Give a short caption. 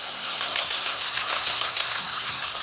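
Brother KH260 knitting machine's carriage pushed along the needle bed, knitting a punchcard jacquard row in two colours.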